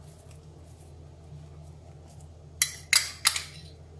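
A spoon scraping and clinking against a dish while pizza sauce is spread on dough, with three or four sharp clinks close together about three seconds in, over a steady low hum.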